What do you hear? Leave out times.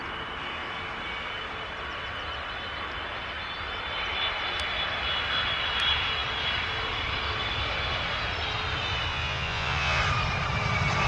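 Jet airliner's engines: a high whine that glides down in pitch as the aircraft passes.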